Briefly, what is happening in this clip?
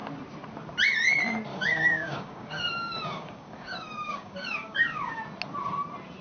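Seven-week-old long-haired Chihuahua puppy whimpering.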